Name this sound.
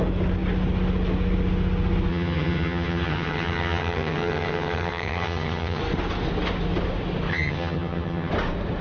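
steam train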